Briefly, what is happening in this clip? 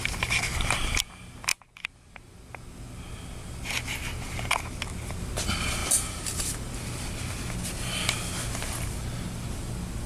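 Wooden snap mousetrap clicking and scraping on a concrete floor as a live mouse caught by the corner of the trap struggles, scattered light metallic clicks over a steady low hum.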